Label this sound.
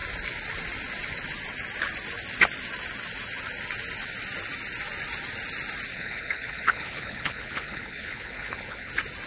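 water pipe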